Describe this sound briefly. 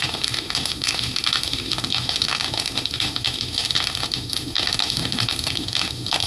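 Fireplace crackling: a dense, irregular run of small snaps and pops, over a faint steady low hum.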